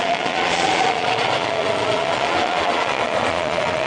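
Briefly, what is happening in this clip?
Diesel-electric freight locomotives passing close at low speed, their engines running with a steady, slowly wavering whine over the rumble.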